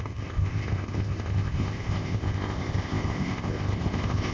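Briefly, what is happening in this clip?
Ground firework fountain spraying sparks with a continuous rushing hiss that builds steadily louder.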